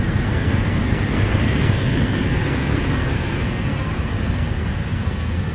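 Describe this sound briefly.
Street traffic.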